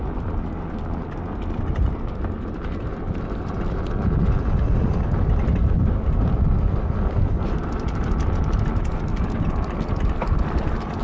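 Wind buffeting the microphone while cycling, over a steady rush of tyre and road noise that grows louder and rougher about halfway through.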